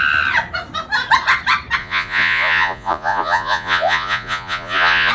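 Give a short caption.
Onlookers laughing hard in quick bursts.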